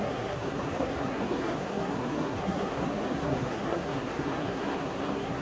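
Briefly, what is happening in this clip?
Rocky mountain stream rushing over boulders in a steady, loud rush of water.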